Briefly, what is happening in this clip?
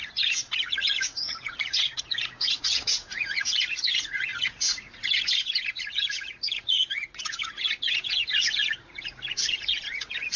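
Budgerigar warbling: a fast, nearly unbroken stream of chirps, clicks and squawks with a couple of short lulls. This is the courtship chatter of budgies in breeding condition.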